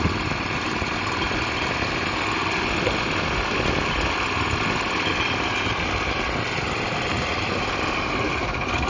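An engine idling steadily, with no change in speed.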